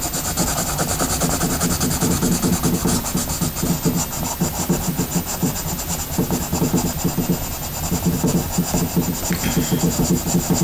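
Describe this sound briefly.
Pencil scratching and rubbing on paper in rapid, continuous shading strokes.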